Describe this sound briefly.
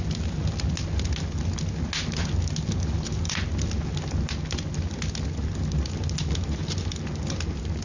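Sparse, irregular crackles and clicks over a steady low hum.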